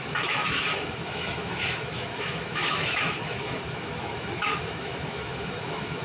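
Short clattering rustles of hands and food against stainless steel bowls as sliced tomatoes are handled and green chillies are tipped in from a second steel bowl: three bursts, the last, about two-thirds of the way in, a sharp metal clink.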